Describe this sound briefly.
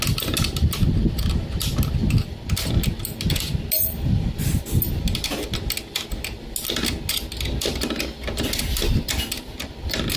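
Open-end spanner clinking and ticking against the bolts of a motorcycle stand as they are worked, a dense run of small metallic clicks and taps.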